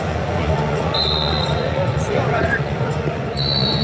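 Hubbub of voices in a large arena, with two long, steady referee whistle blasts, one about a second in and another near the end.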